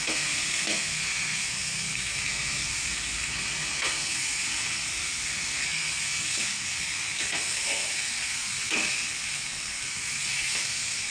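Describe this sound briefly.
Chopped elephant yam stems and grated coconut sizzling in a stainless steel pan as a metal spoon stirs them, with sharp clinks of the spoon against the pan now and then.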